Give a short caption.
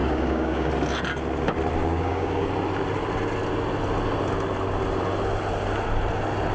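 John Deere tractor's diesel engine running steadily under load while pulling a disc harrow through dry soil, with the sound shifting abruptly between shots.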